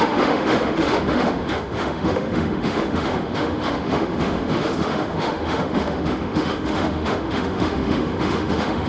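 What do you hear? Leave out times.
Freight train of bogie covered hopper wagons rolling past, its wheels clicking in a steady, rapid clickety-clack over the rail joints.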